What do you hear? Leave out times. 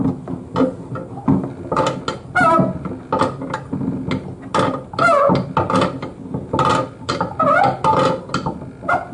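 Toy washing machine turning its drum with water inside, giving repeated clicks and light knocks and several short squeaks. The drum is struggling to tumble properly.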